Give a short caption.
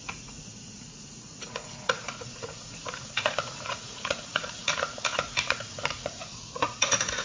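Baking soda fizzing in an acidic citric acid solution in a drinking glass: a steady hiss of bubbles as the acid and base react. A metal spoon clinks against the glass now and then.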